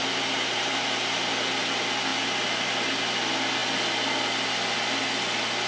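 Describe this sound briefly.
Small metal lathe running steadily, a steel tube part spinning in its four-jaw chuck, giving a steady hum with several fixed tones. An abrasive pad is rubbed against the spinning part to polish it.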